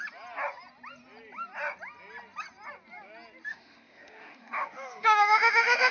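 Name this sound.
dog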